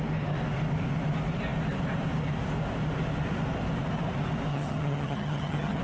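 Rail train running steadily along the track through a tunnel, heard from inside the car: a constant low hum with wheel-on-rail noise, unchanging in pace.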